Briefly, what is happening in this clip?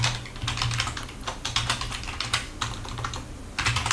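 Typing on a computer keyboard: a run of quick, irregular keystrokes, with a faint steady low hum underneath.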